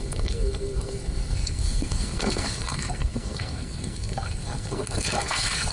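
Water trickling and dripping, with scattered small clicks and rustles of wet handling; one sharper click about two seconds in.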